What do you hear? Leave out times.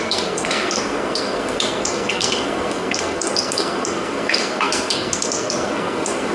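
Gujiyas frying in oil kept on a low flame: a steady gentle sizzle with many small irregular pops and crackles as the oil bubbles around the dough pastries.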